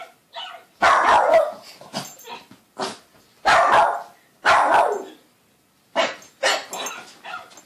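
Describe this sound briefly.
Boston terrier puppy barking in a string of loud, sharp barks.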